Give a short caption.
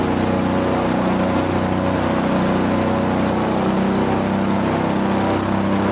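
Airboat-320 SE airboat running at a steady speed: its engine and air propeller give a loud, even drone that holds one pitch throughout.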